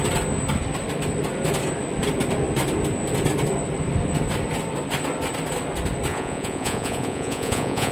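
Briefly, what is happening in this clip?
Optical color sorter running on dried red dates (jujubes): a steady mechanical clatter thick with rapid clicks, over a thin steady high whine.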